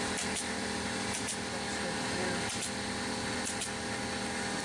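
Pneumatic air stapler driving staples to fasten a leather seat cover to a console lid: four shots about a second apart, each a quick double snap, over a steady motor hum.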